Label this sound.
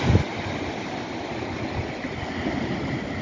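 ocean waves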